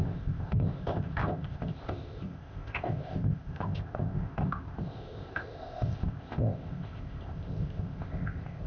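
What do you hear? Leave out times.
Small waves lapping against the hull of a small aluminium boat, with many short irregular knocks and a steady low rumble; a low hum comes and goes.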